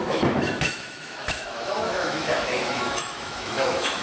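Loaded barbell being set down into the steel hooks of a squat rack: a few sharp metallic clanks and clinks within the first second and a half, then the low din of a gym with people talking.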